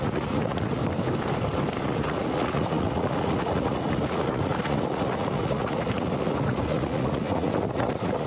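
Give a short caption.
Wind rushing over the microphone of a moving motorcycle, over the bike's running engine and tyre noise; a loud, steady rush.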